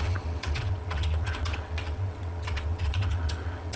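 Computer keyboard typing: quiet, irregular key clicks as a file name is typed, over a low steady hum.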